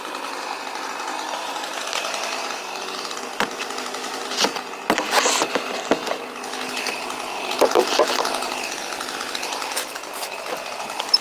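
Chainsaw running steadily while cutting a tall tree trunk at its base, with several sharp knocks about three, five and seven and a half seconds in.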